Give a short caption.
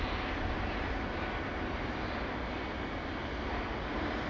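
Jet aircraft flying overhead: a steady engine roar that holds an even level.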